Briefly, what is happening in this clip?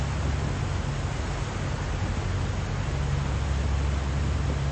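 Steady loud rush of wind and water heard from a boat on the river, with a heavy low rumble of wind buffeting the microphone that swells and eases.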